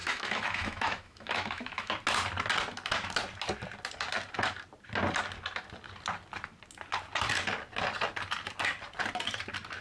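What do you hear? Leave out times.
Stiff clear plastic blister pack being cut with a utility knife and pried and torn apart by hand.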